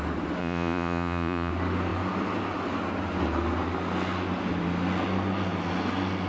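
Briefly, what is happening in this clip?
Heavy diesel engines of crawler excavators and articulated dump trucks running steadily under load while soil is loaded.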